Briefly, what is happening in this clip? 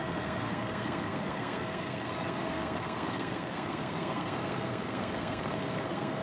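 Helicopter in steady flight, heard from inside the cabin: a constant loud drone of rotor and engine with steady whining tones over it.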